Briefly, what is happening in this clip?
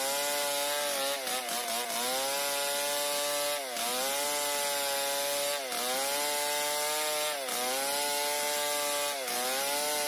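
Stihl MS 382 two-stroke chainsaw running at full throttle while ripping a log lengthwise along the grain, using an Oregon crosscut chain reground into a ripping chain.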